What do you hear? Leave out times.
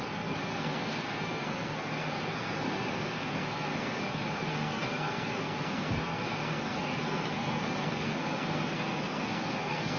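Steady low mechanical drone of an engine running without change.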